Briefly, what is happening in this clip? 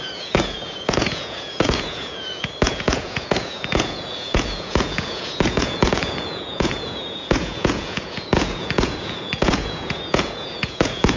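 49-shot consumer firework cake firing.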